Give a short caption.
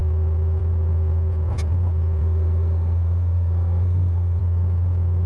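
GM LS V8 with its Displacement on Demand system deleted and not yet tuned, running at a steady cruise with the exhaust cutouts closed: an even low drone with a steady higher tone over it.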